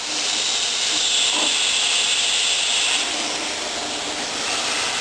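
Air plasma cutter's arc cutting thin aluminium sheet with a steady loud hiss; the hiss drops about three seconds in as the cut ends, leaving a softer air hiss.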